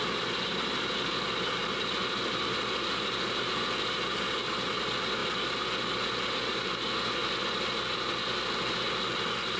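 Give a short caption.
Small metal lathe running steadily while a drill bit is fed into the spinning workpiece by the carriage handwheel, the drill chuck held in a Morse taper 2 holder on the quick-change tool post.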